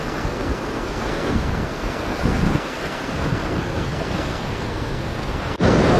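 Sea waves surging and breaking against a rocky shore, with wind buffeting the microphone. The sound jumps suddenly louder near the end.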